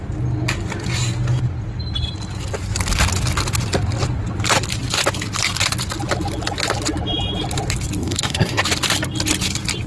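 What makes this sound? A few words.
plastic packaging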